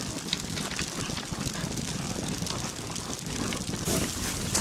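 Low, uneven rumble of wind buffeting the microphone, with a few faint scattered clicks.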